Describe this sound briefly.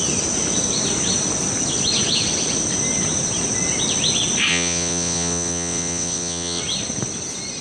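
Amazon rainforest ambience.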